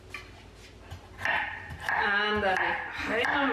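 Knife chopping on a cutting board: sharp strokes about every two-thirds of a second, starting about one and a half seconds in.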